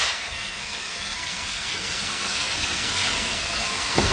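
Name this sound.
steam locomotive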